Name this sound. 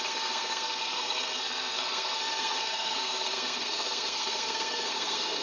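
metal lathe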